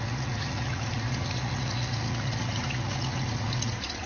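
Submersible sump pump running with a steady hum and water churning in the pit, cutting off about four seconds in. Right at the end, the failing check valve's flapper starts to bang as water leaks back down through it.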